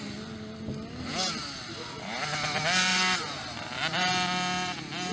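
Small two-stroke mini motocross bikes of 50 to 65 cc revving hard on the track. The high buzzing engine note climbs and drops again and again with throttle and gear changes. The loudest stretch comes about two and a half seconds in, where a nearer bike holds a high rev.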